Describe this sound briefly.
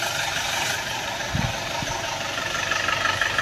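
Engine of an SML school bus running as the bus drives up and stops, growing louder as it nears and settling to an idle.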